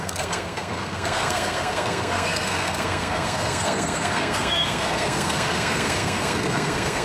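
80-ton steel overhead bridge crane collapsing, a continuous heavy rumble of clanking and grinding metal that swells about a second in, with a couple of brief high-pitched squeals near the middle.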